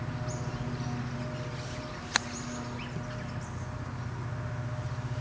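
A single sharp click of an iron's clubface striking a golf ball on a chip shot, about two and a half seconds in, over a steady low mechanical hum.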